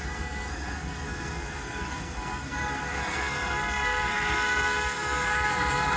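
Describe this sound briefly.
Horn of a ZCU diesel locomotive on an express train approaching at full speed.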